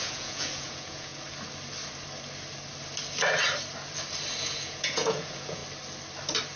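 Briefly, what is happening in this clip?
Chef's knife chopping green onions on a wooden cutting board: a handful of sharp chops at irregular spacing.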